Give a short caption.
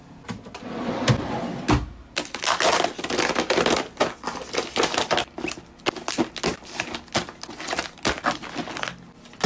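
Foil face-mask sachets being handled, giving stretches of rustling and crinkling.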